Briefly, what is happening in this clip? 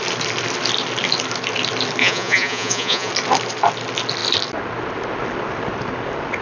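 Chicken pieces sizzling in shallow mustard oil in a nonstick pan that has just come off the heat, with scattered pops and spatula scrapes as they are turned.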